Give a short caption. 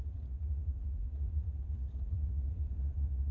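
Van driving along a dirt road, heard from inside the cab: a steady low rumble of engine and road noise.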